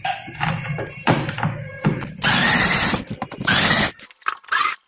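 Cordless electric screwdriver running in two short bursts about two and a half and three and a half seconds in, backing a screw out of a washing machine's plastic back cover. Light clicks and taps of handling come before.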